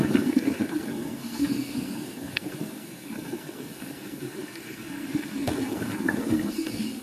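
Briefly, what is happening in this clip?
A scuba diver's regulator breathing, heard underwater through the camera housing.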